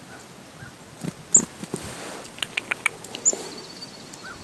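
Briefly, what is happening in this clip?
Chickadees giving a few short, high, thin chirps.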